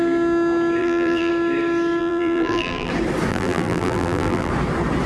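MF88 Paris Métro train: a steady single-pitch warning tone sounds for about three seconds and cuts off, then the train's rolling noise takes over and builds with a low rumble.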